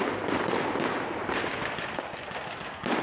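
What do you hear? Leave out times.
Fireworks display: aerial shells and rising comets going off in a rapid run of bangs and crackling.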